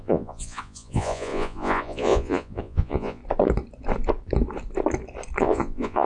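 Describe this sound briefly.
A person biting into and chewing a Baskin-Robbins injeolmi ice cream macaron, close to the microphone. Many short, sharp, irregular mouth clicks and chewing sounds.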